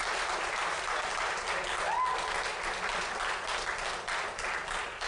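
Audience applauding, a dense patter of hand claps that thins to scattered claps near the end, with a short rising call over it about one and a half seconds in.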